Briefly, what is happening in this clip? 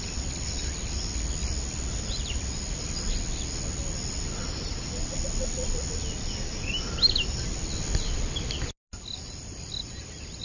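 Steady high-pitched insect drone in the countryside, with scattered short bird chirps and bursts of low rumble from wind on the microphone.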